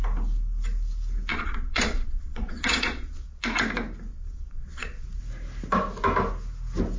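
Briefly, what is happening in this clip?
Scattered metal clicks, knocks and scrapes of a tap being handled and set into a drill press chuck, over a steady low hum.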